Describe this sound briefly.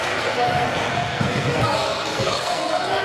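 Echoing gymnasium ambience: indistinct chatter from players and spectators in a large hall, with a basketball bouncing on the hardwood floor as a player dribbles at the free-throw line.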